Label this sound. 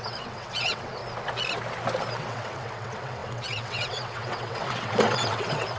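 harbour water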